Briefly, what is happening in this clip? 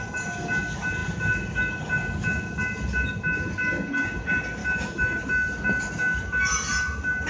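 Freight train of hopper cars rolling past, its wheels making a steady, uneven rumble, with a steady high-pitched tone running over it.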